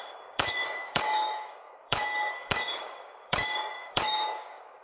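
Canik TP9 Elite Subcompact 9mm pistol fired six times, in three quick pairs. Each shot is followed by the clang of steel plate targets being hit, which rings on and dies away.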